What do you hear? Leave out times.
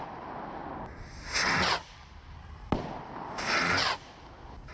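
Firework rockets launching one after another from a fuse-lit homemade multiple rocket launcher: three sharp cracks alternating with three short rushing whooshes.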